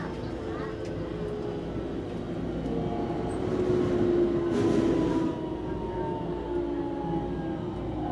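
Keikyu electric train slowing into a station: the motor whine falls steadily in pitch as it brakes, over steady wheel and running noise heard from inside the car. A brief hiss comes about four and a half seconds in.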